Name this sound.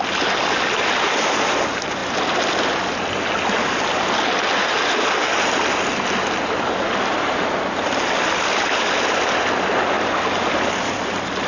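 waves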